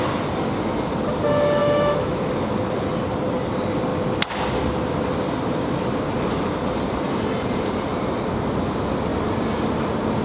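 Steady rushing noise of distant traffic, with a short horn toot about one and a half seconds in and a single sharp click a little after four seconds.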